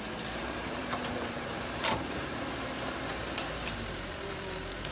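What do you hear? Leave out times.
Caterpillar E120B hydraulic excavator's diesel engine running steadily while it clears brush.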